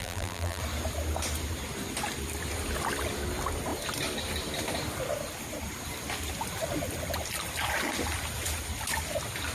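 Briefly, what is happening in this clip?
Shallow pond water sloshing and trickling as hands work in it, with scattered small splashes.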